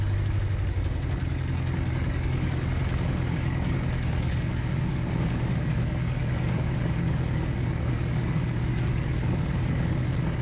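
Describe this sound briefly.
1947 Aeronca Champ's air-cooled flat-four engine and propeller running steadily at low power on the ground.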